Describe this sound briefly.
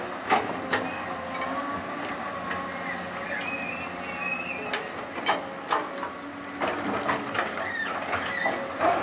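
Caterpillar 320 hydraulic excavator's diesel engine running steadily under digging load.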